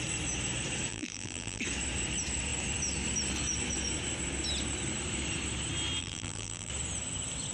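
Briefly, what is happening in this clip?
Riverside ambience: small birds chirping in short, repeated calls over a steady low background and a thin, steady high whine.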